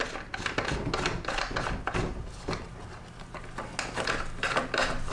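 Hands handling a small plastic waterproof battery-pack case and its power cable: an irregular run of light clicks and rubbing.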